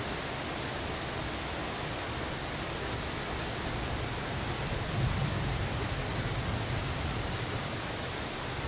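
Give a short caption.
Heavy rain falling steadily, an even hiss.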